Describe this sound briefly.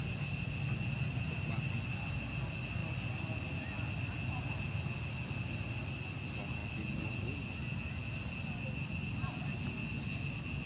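Steady insect chorus, a continuous high-pitched trilling at several pitches at once, with a low background rumble.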